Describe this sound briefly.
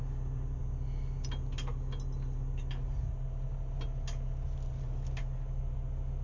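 Steel tow safety chains and grab hooks clinking and rattling as they are handled.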